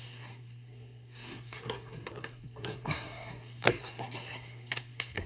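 Thick game cardboard pieces scraping and rustling as they are handled and slotted together, with a sharp click about three and a half seconds in and a few lighter clicks near the end.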